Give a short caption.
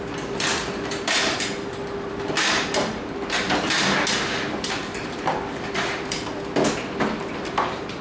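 Irregular knocks, clunks and scrapes of a metal-cased DNP DS620 photo printer being handled, slid into a photo booth's printer bay and pushed into place, over a steady low hum.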